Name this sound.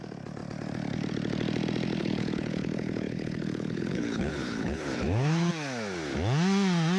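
chainsaw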